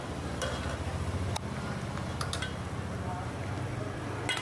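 Metal tongs clinking several times against the rims of stainless steel pots as grilled quails are moved into a pot of boiling water. Under the clinks runs a steady low rumble with a faint hiss from the water boiling on the stove.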